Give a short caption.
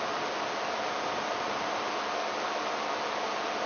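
Steady, even hiss with a faint constant hum in it and no distinct events.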